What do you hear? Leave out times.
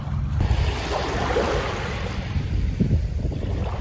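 Sea waves washing onto the beach.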